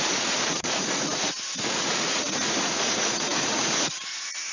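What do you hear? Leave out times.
Angle grinder with an abrasive wheel grinding a stainless steel blade.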